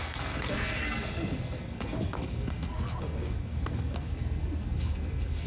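A boy's hands and feet knocking on a wrestling ring's canvas-covered floor: a scattered series of sharp thumps, about eight over six seconds, over low crowd chatter.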